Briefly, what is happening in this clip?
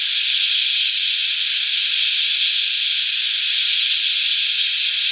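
A dense chorus of cicadas: a loud, steady, high-pitched drone that holds unbroken throughout.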